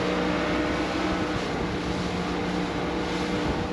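Small fishing boat's engine running steadily at speed, with a constant hum under the rush of wake water.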